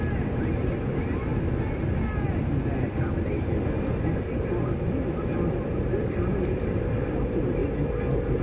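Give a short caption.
Steady low road and engine rumble inside a moving car's cabin, with faint indistinct talk underneath.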